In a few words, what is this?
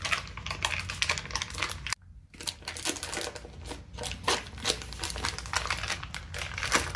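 foil wrapper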